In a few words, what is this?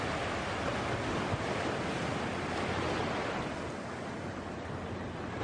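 ocean waves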